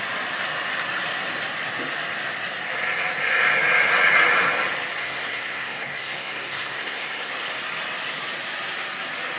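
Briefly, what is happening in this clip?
Model railway train of goods wagons running on the layout's track.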